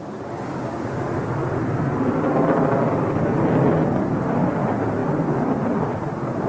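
Twin-turbofan jet noise of a MiG-29 fighter flying past: a roar that swells to a peak about two and a half to three and a half seconds in and dies away near the end.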